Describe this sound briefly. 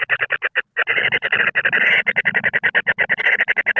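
Kingfisher nestlings calling in fast pulsed churring runs, three bouts broken by short pauses.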